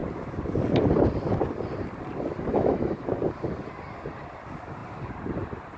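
Wind buffeting a phone's microphone in uneven gusts, strongest in the first few seconds and easing after about four seconds, with a brief click about a second in.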